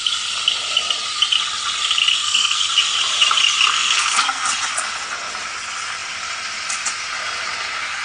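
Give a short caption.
Espresso machine steam wand steaming milk in a pitcher.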